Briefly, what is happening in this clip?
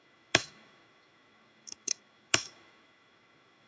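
A few sharp computer clicks, such as a mouse button or keys.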